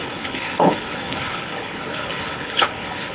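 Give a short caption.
Eating by hand from steel plates: scattered short clicks, smacks and squishes of fingers working noodles and food and of chewing.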